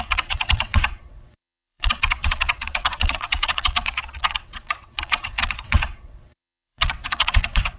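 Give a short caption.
Computer keyboard typing.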